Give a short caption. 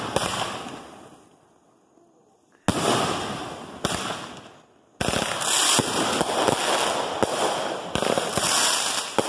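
Consumer aerial fireworks going off from the ground.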